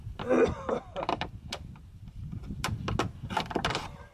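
Thin plastic water bottle crackling and clicking as a knife tip is pressed and twisted into its wall to punch a hole. A low rumble of wind on the microphone runs underneath.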